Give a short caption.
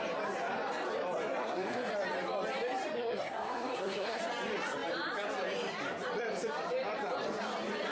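Many people talking at once in a crowded room: a steady, loud babble of overlapping conversations with no single voice standing out.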